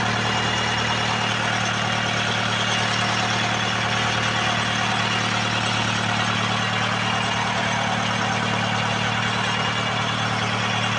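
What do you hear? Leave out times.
A fishing boat's engine running with a steady low hum, under the hiss of fish frying in hot oil in a pan on a portable gas stove.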